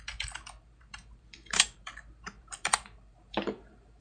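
Computer keyboard keys tapped while a password is typed: a quick run of keystrokes at the start, then scattered single keystrokes, a few of them louder, about two and three seconds in.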